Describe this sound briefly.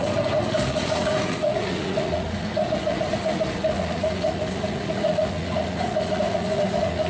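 Electric stone wet grinder running, its steel drum turning against the stone roller as it grinds rice and balloon vine leaves into dosa batter. It makes a steady hum with a quick, regular pulse.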